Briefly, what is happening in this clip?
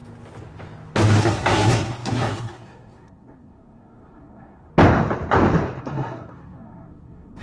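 A dishwasher dropped off a roof crashing onto a concrete driveway.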